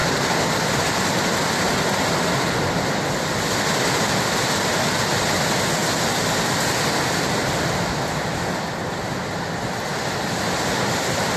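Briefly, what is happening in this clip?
Heavy rain pouring down: a steady, dense hiss with no thunder heard.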